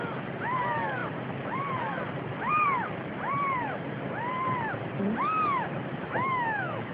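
Newborn kittens mewing over and over, short high calls that each rise and fall, coming about once a second.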